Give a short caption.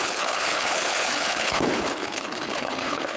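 Aerial fireworks shells going off.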